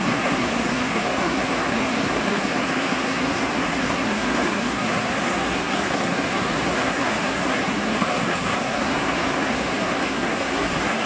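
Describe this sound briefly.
Woodland Mills portable bandsaw mill running steadily, its engine under load as the band blade saws lengthwise through a log.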